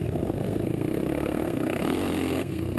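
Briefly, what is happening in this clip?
Racing quad (ATV) engine revving up and down as it is ridden hard around a dirt track, heard from the rider's helmet camera, with other quads racing close alongside.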